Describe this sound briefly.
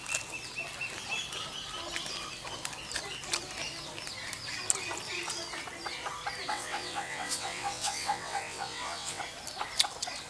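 Domestic chickens clucking, with other birds calling and many scattered light clicks.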